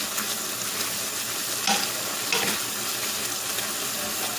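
Wooden spatula stirring glass noodles and vegetables in a wok over a steady sizzle, with two sharp clacks of the spatula against the pan about two seconds in.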